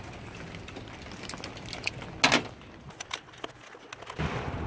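Light metallic clicks and scraping from hand tools working in the engine's cylinder head while the injector bolt hole is cleaned out. There is one louder short scrape about two and a half seconds in, and a steady breathy hiss near the end.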